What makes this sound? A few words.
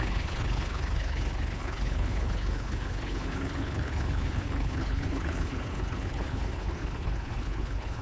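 tractor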